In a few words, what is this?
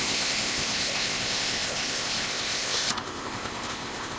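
sizzling food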